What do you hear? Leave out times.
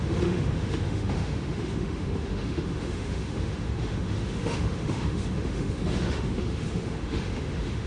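Freight train's tank cars and boxcars rolling past: a steady low rumble of steel wheels on rail with scattered clicks at the rail joints.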